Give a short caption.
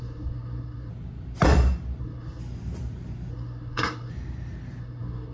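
An acorn squash with a kitchen knife wedged in it slammed down onto a wooden cutting board to split the hard squash.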